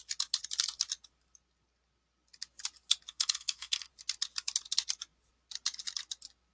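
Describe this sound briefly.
Typing on a computer keyboard: five runs of rapid key clicks with short pauses between them.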